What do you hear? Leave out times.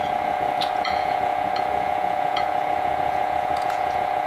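Eating at the table: a fork clinks on a plate now and then, a handful of short sharp clicks spread through, over a steady hum.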